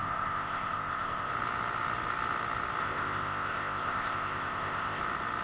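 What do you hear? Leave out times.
Genuine Buddy 125 scooter's small four-stroke single-cylinder engine running steadily at cruising speed.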